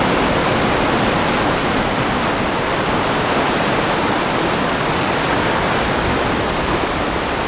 石城里, Toucheng Township - Sound of the waves
Sound of the waves, On the coast
Zoom H6 MS mic + Rode NT4